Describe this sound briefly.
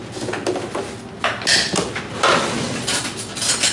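Kitchen handling sounds: a glass jar of salt and utensils knocking and clinking on the counter.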